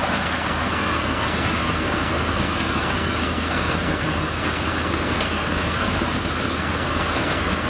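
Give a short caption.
Diesel engines of Liugong and Komatsu GD625A motor graders running steadily at work, with gravel grinding and crunching under the ripper tines and blade.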